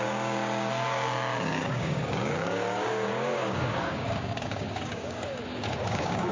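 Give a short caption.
Freestyle mud truck's engine revving hard, its pitch climbing and dropping over and over as the throttle is worked, with short lifts off the throttle between runs.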